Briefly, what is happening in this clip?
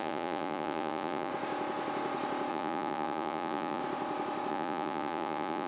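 A boat's outboard motor running steadily at an even pitch, without revving up or down.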